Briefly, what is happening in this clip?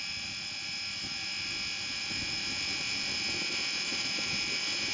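LG system air conditioner's outdoor unit running, its scroll compressor and condenser fan making a steady whirring drone with a high whine.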